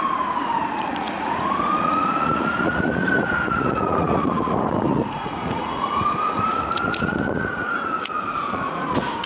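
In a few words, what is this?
siren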